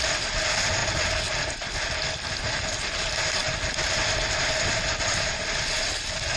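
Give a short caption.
Wind and water rushing around a Hobie Adventure Island sailing kayak driven through wind chop in Force 7–8 gusts: a steady crackling hiss of spray and splashing.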